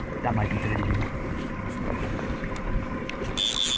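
Low wind and water noise, then about three and a half seconds in a fly reel's drag starts a steady high-pitched whir as the hooked trout pulls line off the reel.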